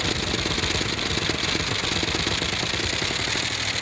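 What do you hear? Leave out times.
Ford 4.6-litre single-overhead-cam V8 fitted with a desmodromic springless valvetrain, running steadily on an engine stand with its valve covers off and the cams and rocker arms exposed.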